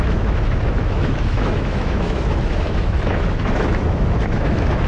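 Wind buffeting a ride-mounted camera microphone in a steady loud rumble as a mountain bike runs along a stony dirt singletrack, with faint clicks and crunches from the tyres on loose stones.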